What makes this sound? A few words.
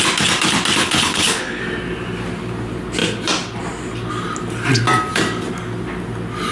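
food chopper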